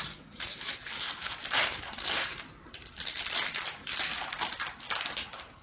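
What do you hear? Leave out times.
Foil wrapper of a hockey trading-card pack being torn open and crinkled in the hands.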